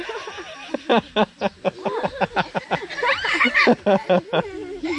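A toddler laughing and squealing in a high voice, with sharp crinkling of a small plastic bag being handled.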